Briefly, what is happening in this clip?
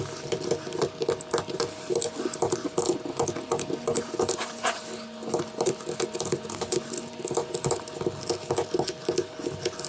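A hand tool scraping and picking at a phone's cracked glass back: a dense run of small, irregular clicks and ticks over a steady faint hum.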